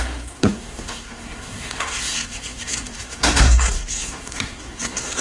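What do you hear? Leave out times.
A thin plastic opening card scraping and rubbing along the edge of a smartphone's glued glass back cover as it cuts through the adhesive.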